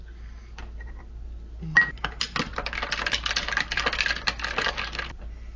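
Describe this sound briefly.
Kitchen clicks and light knocks.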